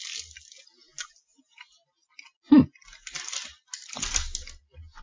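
A person eating a small white-chocolate candy: soft breaths through the nose, a short "mm" about three seconds in, and faint clicks of chewing.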